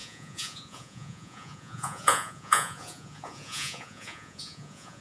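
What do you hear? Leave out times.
Table tennis ball clicking: a few scattered bounces and taps.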